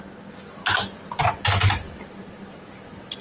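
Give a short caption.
A few keystrokes on a computer keyboard.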